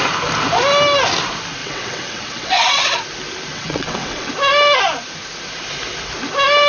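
Flock animals bleating: four short cries, each rising then falling in pitch, about two seconds apart.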